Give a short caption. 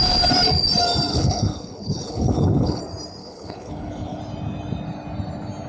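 Indian Railways coaches rolling directly overhead.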